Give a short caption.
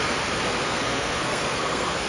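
Steady rush of water pouring from a water slide's tube into a churning splash pool.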